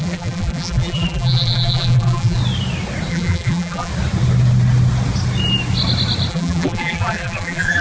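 A songbird singing the same short phrase twice, about four seconds apart: a brief note followed by a quick trill. A low hum swells and fades underneath twice, and a single click sounds near the end.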